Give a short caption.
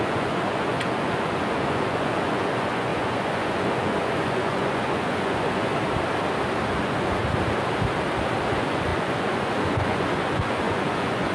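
Steady rush of a fast-flowing river running over rocks, with a few brief low thumps scattered through it.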